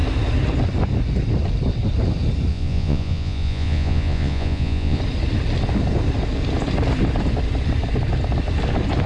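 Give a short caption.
Steady wind rush on the camera microphone with the rumble of mountain-bike tyres rolling fast over a dirt trail.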